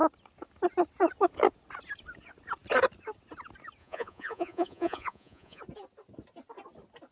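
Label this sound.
chicken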